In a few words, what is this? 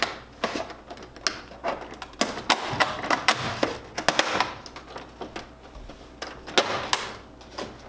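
copier panels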